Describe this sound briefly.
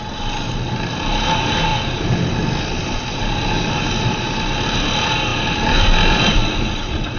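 ATV engine running as the quad rides over sand.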